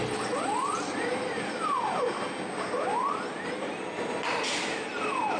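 CNC machine axis motors whining through two moves, each a tone that rises and then falls as the axis speeds up and slows down. A sharp metallic click comes about four seconds in.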